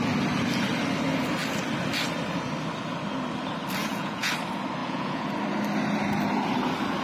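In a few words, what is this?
ambient noise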